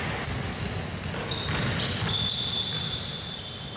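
Basketball game sounds on a hardwood gym floor: a ball bouncing and players' footsteps, with thin high sneaker squeaks coming and going, all carrying in the hall.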